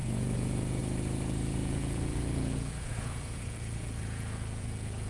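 Touring motorcycle's engine running on the road, pulling harder and louder for about two and a half seconds, then easing back to a steady cruise, with wind rushing past.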